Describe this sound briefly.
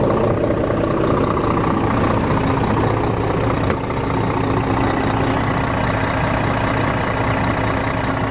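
Scania R500 Euro 6 truck's diesel engine idling steadily, with an even, unchanging hum.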